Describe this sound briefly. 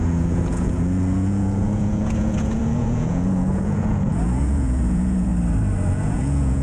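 Can-Am Maverick side-by-side's turbocharged three-cylinder engine heard from the cockpit while driving a rough trail, revving up and down repeatedly as the throttle comes on and off.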